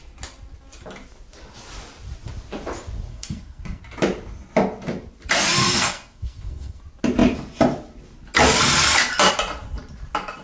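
Cordless drill-driver running in two short bursts, the second longer, backing out the screws of a shower rail's wall bracket. Light clicks and knocks of the metal bracket being handled come before.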